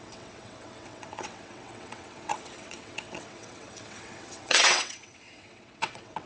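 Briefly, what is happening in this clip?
Light metallic clicks and scrapes of a thin metal pick working at screws on a laptop's metal frame, picking through the warranty seal.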